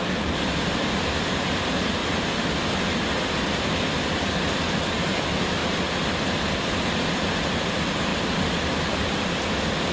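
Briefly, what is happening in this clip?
Heavy rain pouring down steadily as a dense, even hiss that does not let up.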